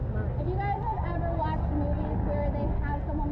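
A woman talking, over a steady low rumble.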